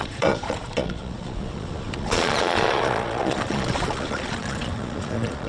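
A single pistol shot a little over two seconds in, sharp and loud, with a short echo fading after it. A few smaller splashes from a big alligator gar thrashing at the surface come before it.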